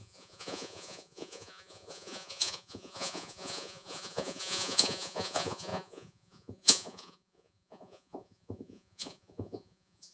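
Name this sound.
abacus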